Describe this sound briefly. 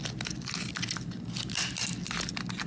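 Flat-blade screwdriver prying a circuit board out of a weathered plastic shock-collar case: irregular clicks, cracks and scrapes of metal against plastic.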